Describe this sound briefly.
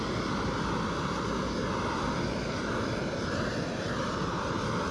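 Hose-fed gas torch burning with a steady, loud roar, its tone wavering slowly as the flame is swept over window tint film to heat-shrink it to the windshield's curve.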